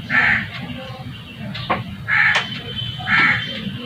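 A bird calling three times in short, loud calls: once near the start, then twice close together in the second half.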